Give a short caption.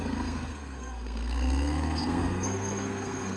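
Caterpillar D6R XL bulldozer's diesel engine working.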